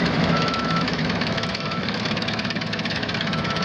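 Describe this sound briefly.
The four-cylinder Perkins diesel of a 2008 ASV PT-100 tracked skid steer loader runs steadily.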